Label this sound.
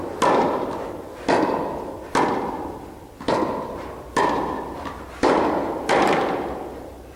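tennis ball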